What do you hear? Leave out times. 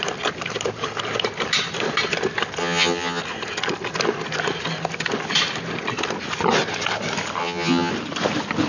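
Sow and piglets eating feed from a pan at close range: irregular chewing and crunching clicks.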